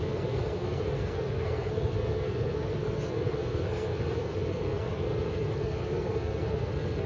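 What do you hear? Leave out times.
Steady low rumble with a constant hum, the sound of building ventilation running.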